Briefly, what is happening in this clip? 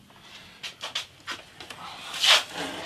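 Plastic MIDI keyboard being lifted and turned over on a felt-covered bench: scattered light knocks and rubbing.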